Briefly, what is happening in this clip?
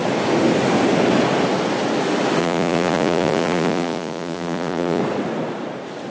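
Small waves washing up onto a sand and pebble beach, the surf swelling and easing in slow surges.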